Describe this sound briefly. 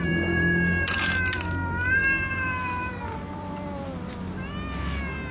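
Cats meowing for food as they are hand-fed.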